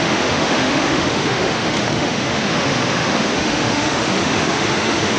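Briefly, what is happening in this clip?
Steady rush of water from the waterfall and its stream, an even hiss that holds level throughout.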